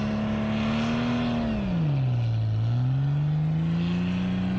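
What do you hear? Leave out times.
Jeep Cherokee's engine revving hard as its lugged mud tyres spin and churn through deep powder snow, stuck and trying to climb out.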